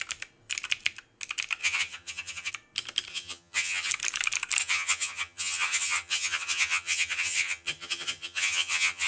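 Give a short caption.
Outemu Blue clicky mechanical switches on a Dierya 60% keyboard.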